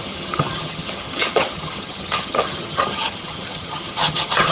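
Kitchen knife cutting into a zucchini on a wooden cutting board: a few faint scattered taps and scrapes, then a quicker run of sharper cuts near the end.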